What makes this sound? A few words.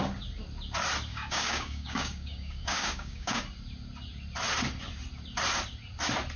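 strokes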